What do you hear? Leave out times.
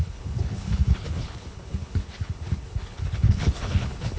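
A book handled close to a microphone as its pages are turned: irregular low knocks and bumps, with a few short rustling clicks.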